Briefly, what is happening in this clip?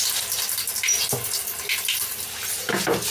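Tap water running into a sink, with irregular splashes and small knocks from washing under the stream.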